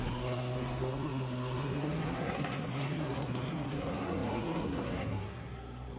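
Toyota Tundra pickup engine pulling hard under load through a muddy, rocky creek rut, with tyres churning over wet gravel. The engine note rises about one and a half seconds in, then fades near the end as the truck passes.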